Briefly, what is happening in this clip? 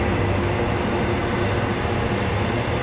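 Long train of EWS bogie coal hopper wagons rolling past close by: a steady rumble and rattle of wheels on rail.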